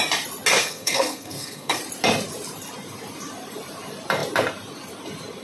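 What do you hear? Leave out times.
Irregular clinks and clatter of steel kitchenware: metal bowls and utensils knocking together during cooking prep.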